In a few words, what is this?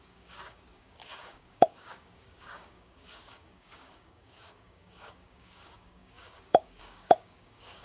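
dog brush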